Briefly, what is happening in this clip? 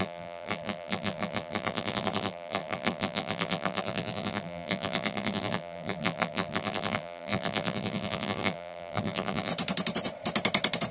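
A pointed punch tapped rapidly against a paper carving pattern on a wooden panel, pricking rows of dots along the drawn lines to transfer the design onto the wood.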